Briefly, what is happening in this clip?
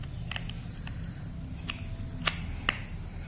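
Large plastic building blocks clicking and tapping as they are handled and pressed together: scattered light clicks.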